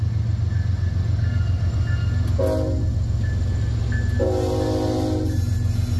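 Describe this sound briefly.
CSX freight diesel locomotives passing at close range, their engines a steady low drone. The locomotive air horn sounds four blasts.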